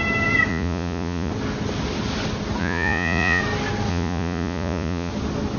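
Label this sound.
cat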